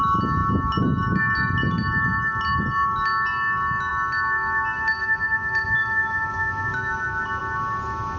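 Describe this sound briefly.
Metal wind chimes ringing, many tones struck one after another and overlapping as they fade.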